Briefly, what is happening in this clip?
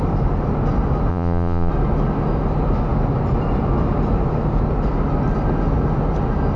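Steady road noise inside a car's cabin while cruising at motorway speed: a constant low drone of tyres and engine with a faint steady whine above it.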